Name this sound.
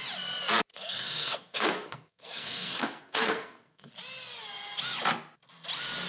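cordless drill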